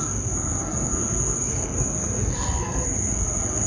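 Night insects trilling in one steady, unbroken high-pitched chorus, with a low rumble underneath.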